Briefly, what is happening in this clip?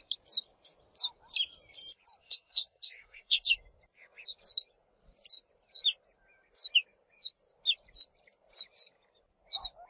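Ortolan bunting calling.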